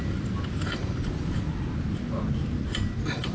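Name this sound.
metal parts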